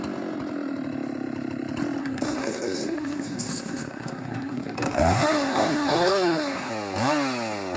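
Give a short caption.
Husqvarna 390XP two-stroke chainsaw revving up and dropping back again and again, with longer stretches held at high revs while it cuts through a felled teak log.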